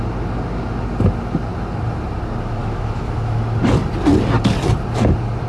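Steady low engine hum heard from inside a car, with a short flurry of sharp noises about three and a half seconds in.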